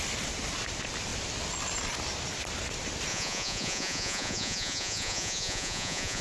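A small songbird sings one short phrase of quick, falling high notes over quiet forest ambience. A single sharp click comes just before it.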